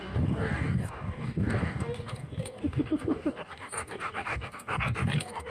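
Labrador retriever panting close to the microphone, in quick repeated breaths.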